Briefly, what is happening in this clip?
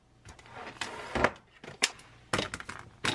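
Hands unpacking a cardboard delivery box: rustling of plastic and paper packaging, with scattered knocks and clinks as a plastic-wrapped pot is lifted out.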